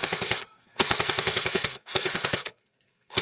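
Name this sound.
airsoft gun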